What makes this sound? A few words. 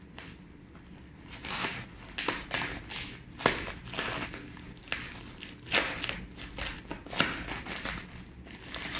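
plastic bag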